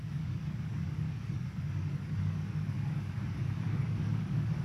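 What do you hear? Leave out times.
A steady low rumble of background noise.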